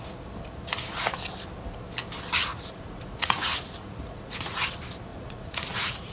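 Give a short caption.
Paperback coloring book's pages being turned by hand: faint papery swishes.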